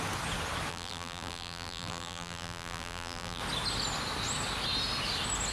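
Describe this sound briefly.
Park ambience: many small birds chirping and twittering in quick short calls throughout, over a steady low background rumble.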